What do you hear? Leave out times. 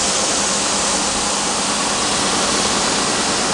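Carton labeling machine running: its conveyor and motors give a steady hiss with a faint high whine.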